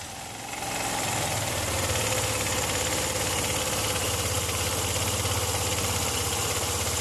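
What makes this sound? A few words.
scooter engine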